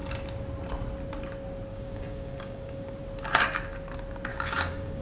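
Plastic toy pieces clicking and clacking as a toy truck is handled on a plastic track, with two louder clacks a few seconds in, over a faint steady hum.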